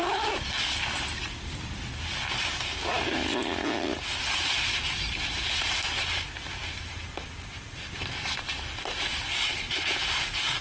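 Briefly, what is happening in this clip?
Clothing rustling and a zipper being done up as a jacket and vest are fastened.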